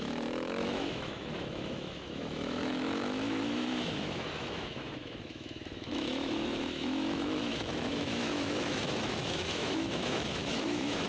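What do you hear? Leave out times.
Motocross dirt bike engine heard on board, its revs climbing and dropping back again and again as the rider accelerates and backs off, over a steady rushing noise.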